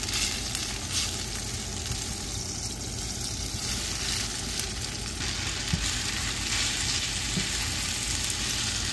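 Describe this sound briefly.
Udon noodles sizzling as they fry in a nonstick pan, stirred with a silicone spatula, with a few sharp clicks.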